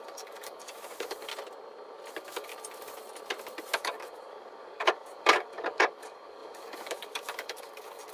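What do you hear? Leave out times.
Irregular knocks, clicks, scrapes and footsteps of someone working on timber wall framing laid on a concrete floor, over a faint steady hum.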